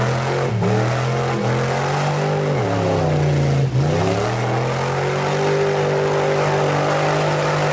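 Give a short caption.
Lifted pickup truck's engine running at high, held revs as it churns through a deep mud bog, tires spinning and throwing mud.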